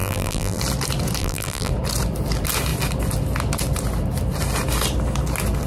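Packaging crinkling and crackling in irregular bursts as the wrapper of a long swab from a COVID antigen self-test kit is handled and torn open, with a clear plastic bag also rustled near the end.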